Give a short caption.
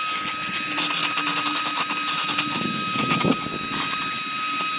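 Small handheld power tool, such as a rotary tool or drill, running steadily with a high-pitched whine.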